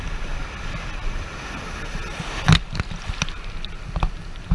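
Sea surf washing and foaming around a GoPro held at water level, with a low rumble of water on the camera housing and one sharp knock about two and a half seconds in, followed by a few small ticks.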